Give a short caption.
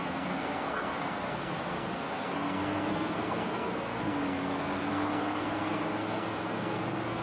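A car driving through traffic, heard from inside a car: engine tones rise and fall over steady road noise.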